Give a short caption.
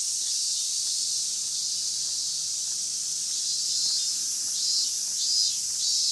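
Cicadas droning in a steady, high-pitched chorus.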